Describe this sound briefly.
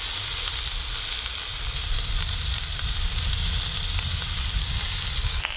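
Steaks frying in butter in a cast iron skillet over a wood fire, a steady sizzle throughout. Low rumbles come and go a few times.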